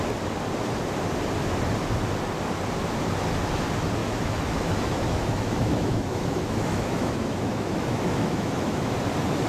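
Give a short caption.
Ocean surf breaking and washing in over sand and rocks, a loud, steady rush of water with no let-up.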